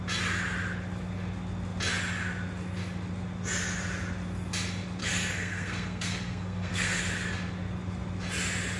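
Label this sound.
breathing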